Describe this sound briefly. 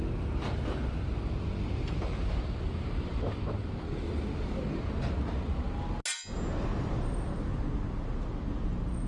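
Steady wind rumble on the microphone mixed with road traffic noise while cycling along a city road.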